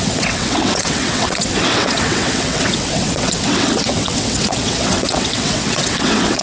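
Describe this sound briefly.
A dog licking another dog's face: faint, irregular wet clicks and smacks of tongue and mouth.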